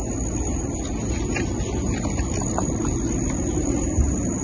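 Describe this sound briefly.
Crickets trilling in a steady, high-pitched chorus.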